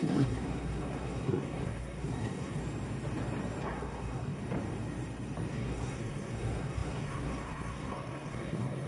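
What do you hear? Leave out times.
Sawmill machinery running: log chain conveyors and rollers carrying logs, a steady loud mechanical clatter with a few sharp knocks through it.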